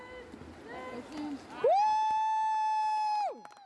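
A loud horn blast held steady for about a second and a half, starting about two seconds in, swooping up into pitch at the start and sagging down as it dies away, with voices before it.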